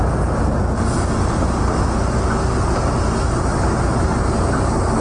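Steady low rumble of a ship's deck machinery, with a faint constant hum running through it.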